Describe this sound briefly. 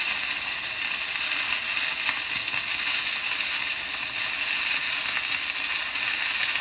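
Stick-welding arc from a Weldinger EW 140 Mini inverter welder.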